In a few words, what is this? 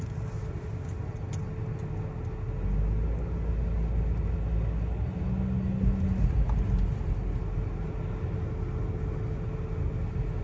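car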